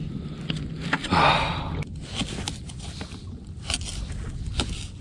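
Hands handling gear in a small inflatable boat: scattered clicks and knocks over a low rumble, with a breathy exhale about one and a half seconds in.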